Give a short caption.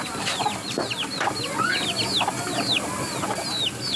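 Chickens in a yard.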